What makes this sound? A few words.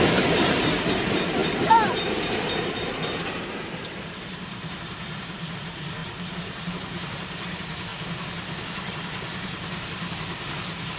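steam whistle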